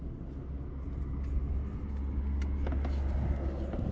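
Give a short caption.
A car's low engine and road rumble swelling and fading as it passes.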